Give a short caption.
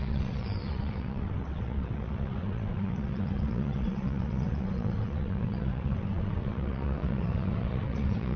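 Spring woodland ambience: a steady low mechanical hum, like distant traffic, under small birds chirping now and then.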